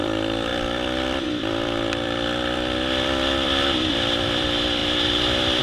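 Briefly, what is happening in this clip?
Yamaha TTR-125 dirt bike's single-cylinder four-stroke engine, fitted with a full FMF exhaust, accelerating along a trail. Its revs climb and drop back several times as it shifts up through the gears.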